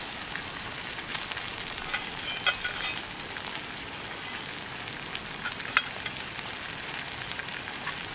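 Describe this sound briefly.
Food sizzling and crackling in a lidded iron pan over a fire.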